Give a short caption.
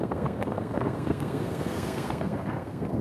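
Steady wind buffeting the microphone of a camera on a moving bicycle, with occasional short sharp knocks.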